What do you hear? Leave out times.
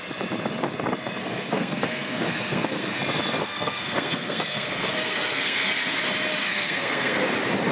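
Boeing 777-300ER's twin GE90 turbofan engines growing steadily louder as the airliner approaches low and passes overhead on final approach.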